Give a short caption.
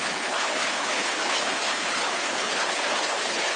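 Small waterfall pouring in two falls off a flat rock ledge into a rocky stream: a steady, unbroken rush of falling and splashing water.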